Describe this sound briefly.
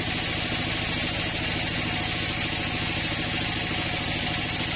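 Sawmill band saw running steadily as it rips a long pine board, a continuous hiss of blade through wood over the hum of the mill's motor.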